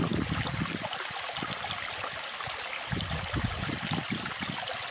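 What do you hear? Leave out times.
A stream runs steadily, with irregular dull knocks of a knife cutting beef liver on a wooden cutting board.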